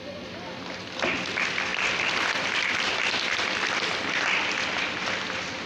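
Audience applauding: clapping breaks out about a second in, then carries on and slowly tapers.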